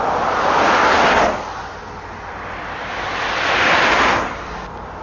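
Two vehicles driving past on the road, one after the other: each a swell of road noise that builds and then falls away, the first peaking just over half a second in, the second about three and a half seconds in.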